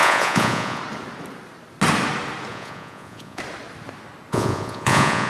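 Basketball game sounds on a hardwood gym floor: about four sharp ball impacts, each one echoing and dying away slowly in the hall.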